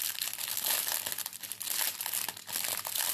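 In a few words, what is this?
plastic packaging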